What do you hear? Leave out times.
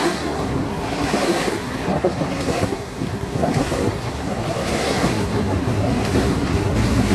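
Intermodal freight train's container cars rolling past close by.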